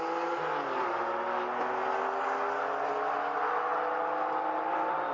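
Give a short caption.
Ferrari 599 GTB Fiorano's tuned V12 accelerating at full throttle.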